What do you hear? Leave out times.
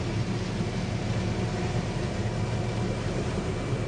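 Combine harvester working through standing maize, heard from inside the cab: a steady, unbroken low drone of the engine and threshing machinery, with a faint thin whine high above it.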